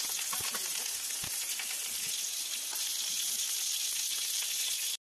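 Green chillies sizzling and crackling in hot oil in a black kadai while being stirred. The sizzle cuts off suddenly near the end.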